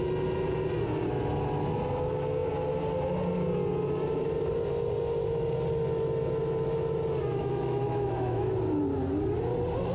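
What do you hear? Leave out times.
Electric motor and propeller of a small FPV model aircraft in flight, running on a low battery: a steady whine whose pitch sags and recovers a few times, over wind rush.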